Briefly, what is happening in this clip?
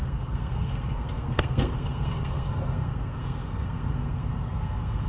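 Steady low rumble of a fishing boat's engine running.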